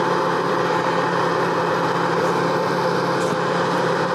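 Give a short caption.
Massey Ferguson 7360 PL Beta Paralevel combine harvester running steadily while cutting and threshing grain: a continuous engine drone under the noise of the header and threshing gear. The pitch and tone shift abruptly a few times.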